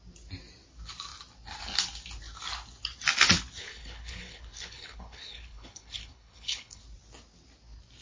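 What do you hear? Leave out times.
Close-up eating sounds: chewing with crunchy bites.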